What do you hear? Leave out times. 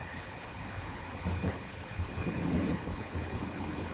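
JFK AirTrain car running along its elevated guideway: a steady rumble and rolling noise.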